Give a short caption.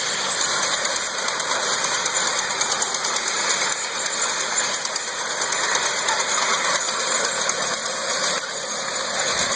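1922 Cletrac Model F crawler tractor's engine running steadily as the tractor drives along on its tracks.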